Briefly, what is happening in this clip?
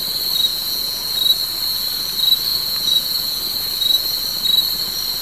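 Night insects, crickets among them, shrilling steadily.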